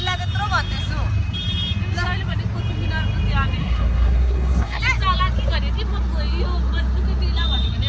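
Steady low rumble of road and traffic noise heard from inside a moving open rickshaw, growing deeper and louder for a few seconds from about halfway through.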